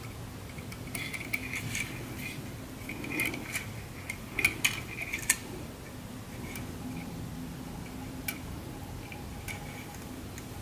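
Small plastic clicks and taps from an HO-scale model caboose being handled and turned in gloved hands. A cluster of them comes in the first half, then a couple of single clicks, all faint over a steady low hum.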